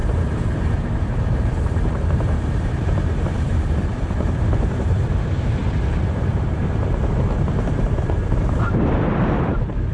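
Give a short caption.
Kymco two-wheeler under way: a steady low engine drone with wind rushing over the microphone, the rush swelling a few times.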